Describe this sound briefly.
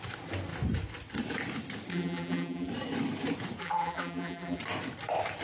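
A wire whisk beating raw eggs and sugar in a glass bowl: a fast, continuous run of light clicks and scrapes as the wires hit the glass.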